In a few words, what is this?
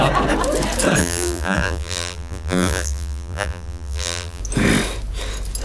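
crowd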